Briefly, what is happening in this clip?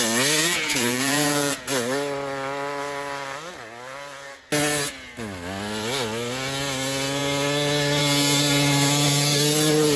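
Enduro dirt bike engine revving hard, its pitch rising and falling with repeated bursts of throttle.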